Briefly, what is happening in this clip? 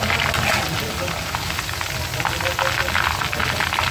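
Chicken pieces deep-frying in hot oil in an iron kadhai: a steady, dense crackling sizzle, with a few sharper pops.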